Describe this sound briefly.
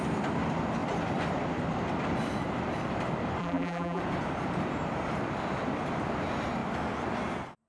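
Train rolling past: steady rumble of wheels on the rails with occasional clicks.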